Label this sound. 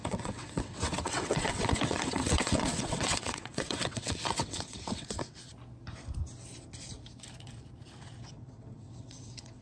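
packaging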